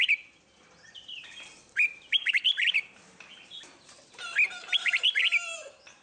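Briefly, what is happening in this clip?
Red-whiskered bulbul singing.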